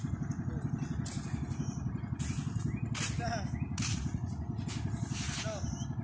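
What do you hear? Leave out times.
A small engine running steadily with a fast, even pulse, overlaid with frequent short clicks.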